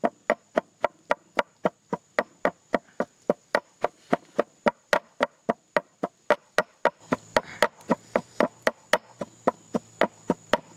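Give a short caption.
Pestle pounding red chilies and salt in a mortar.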